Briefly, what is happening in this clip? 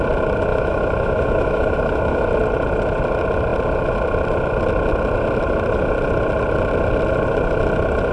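Freshly overhauled motorcycle engine running at a steady cruise, its pitch holding even, with low wind rumble on the microphone.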